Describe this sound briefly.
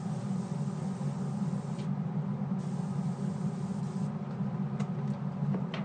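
Hiss of a compressed-air spray gun applying glass coating, over a steady low mechanical hum.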